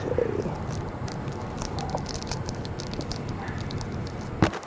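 Plastic trading-card pack wrapper crinkling and crackling as it is handled, with one sharp click near the end, over a steady background noise.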